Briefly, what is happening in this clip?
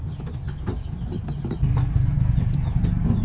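Small metallic clicks of brass socket contact strips and a screwdriver being handled.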